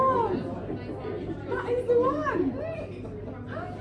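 Several people's voices overlapping in excited chatter and exclamations, the sound of an amazed reaction to a card trick.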